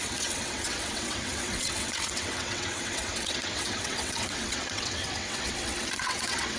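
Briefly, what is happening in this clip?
Lego Great Ball Contraption running: a continuous rattle of small plastic balls rolling and tumbling through motor-driven Lego Technic modules.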